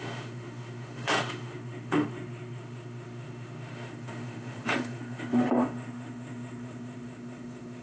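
Four short, sharp clicks and knocks over a steady low hum, the loudest about five and a half seconds in.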